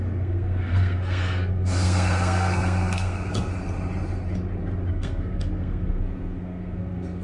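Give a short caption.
Close-up handling noises of an iPhone XR being opened and its internal bracket screws worked with a precision screwdriver: scattered small clicks and taps over a steady low hum.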